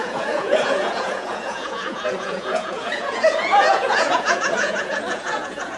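Audience laughing, swelling about three and a half seconds in and then dying down.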